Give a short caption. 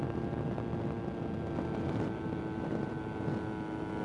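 Motor and propeller of a small radio-controlled 3D aerobatic airplane running steadily with an even, high whine, heard from a camera on board with wind rushing over the microphone. The pitch holds nearly steady and shifts slightly a few times.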